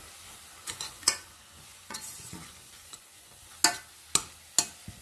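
A spoon stirring and mashing fava beans for ful medames in a stainless steel pot, with several sharp knocks and scrapes of the spoon against the pot, the loudest about three and a half seconds in, over a faint sizzle from the pan.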